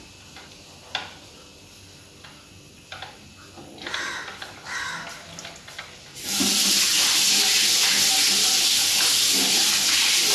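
Running water: a steady rushing stream that starts abruptly about six and a half seconds in and cuts off at the end, after a few faint clicks and knocks.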